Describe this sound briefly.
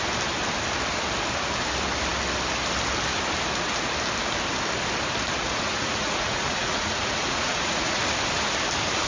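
Steady rain falling on a street and trees, an even hiss throughout.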